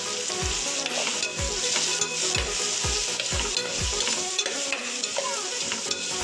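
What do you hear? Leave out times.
Chopped onions, tomatoes and ground spices sizzling in hot oil in a pot while a spatula stirs and scrapes them round.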